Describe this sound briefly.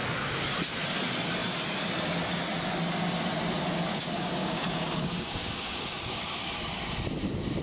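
GWR steam locomotives at the platform, hissing steam loudly and steadily.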